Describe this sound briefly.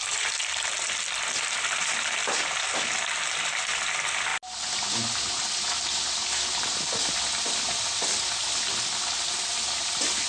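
Four corn-flour arepas deep-frying in hot oil in a frying pan.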